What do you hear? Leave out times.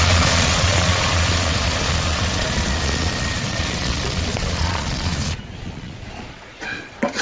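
Corn kernels and minced pork sizzling in a steel wok as they are stirred, the sizzle slowly fading.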